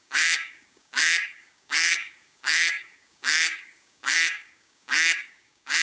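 A duck quacking loudly in a steady, even series of nine alike quacks, about one every three-quarters of a second.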